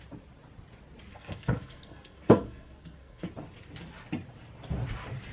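Irregular soft knocks, taps and clicks from things being handled on a desk close to a microphone, some with a dull low thud.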